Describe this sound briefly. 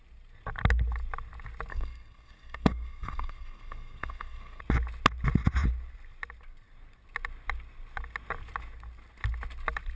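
Downhill mountain bike rattling and clattering over a rocky trail, with frequent irregular sharp knocks from the bike hitting rocks over a strong low rumble.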